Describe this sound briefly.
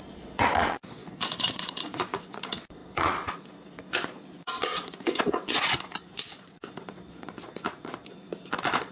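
Kitchen restocking sounds: glass jars and containers handled and set down with many sharp clicks and knocks.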